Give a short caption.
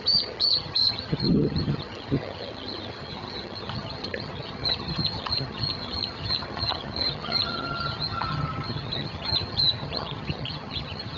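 Ducklings peeping in short, high chirps while they feed, with bursts of soft tapping and dabbling as their bills work the feed on the plastic basin and the water in the bowl.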